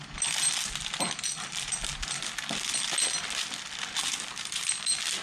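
Irregular light metallic jingling and clinking: small pieces of metal rattling together, with several short high ringing strikes.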